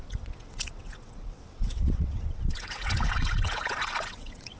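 A cooked yabby's claw being cracked and pulled apart by hand: crackling and squishing of shell and meat, loudest between about two and four seconds in, with a few low muffled bumps.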